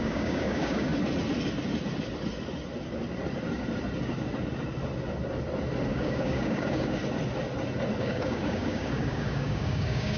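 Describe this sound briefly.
Metra commuter train passing close by.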